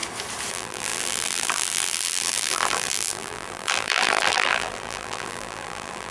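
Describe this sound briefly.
Handling noise.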